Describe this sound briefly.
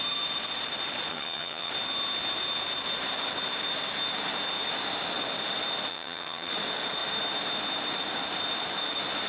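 Fouga Magister's twin Turbomeca Marboré turbojets running at idle with a steady high whine over a roar.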